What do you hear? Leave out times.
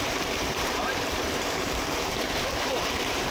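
Heavy downpour falling on a paved road, a steady, even hiss of rain.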